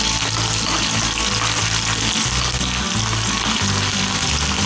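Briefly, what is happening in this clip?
Cumin seeds and chopped green chillies sizzling steadily in hot oil in a small kadhai for a tempering, with a metal spoon stirring them now and then.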